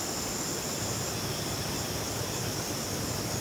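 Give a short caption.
A chorus of insects, crickets among them, trilling steadily, with a faster, very high pulsing chirp that comes in and drops out a few times.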